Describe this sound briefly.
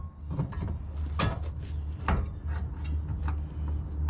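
Irregular metallic clanks, knocks and scraping as a heavy Honda CR-V front spindle, with its hub and brake rotor, is worked onto the axle and ball joints.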